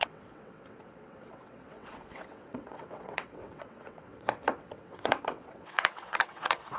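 Cardboard mailer box handled, with a sharp double click just after the start, then its perforated tear strip being pulled open: a run of short rips and ticks that comes faster and louder toward the end.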